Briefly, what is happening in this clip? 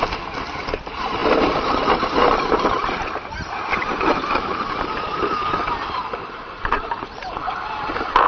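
Tamiya Scania R620 radio-controlled truck driving over gravel and dirt: its electric motor and gearbox whirring and its wheels rolling over the stones.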